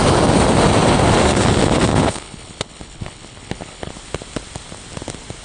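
Oil torch being lit with a lighter: the wick catches with a rushing hiss for about three seconds, then the torch flame burns quietly with faint crackling and scattered small pops.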